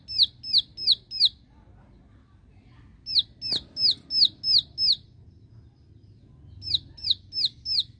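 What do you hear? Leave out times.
Caged plain prinia (ciblek sawah) giving its rapid 'nembak' (shooting) call, a challenge to rivals.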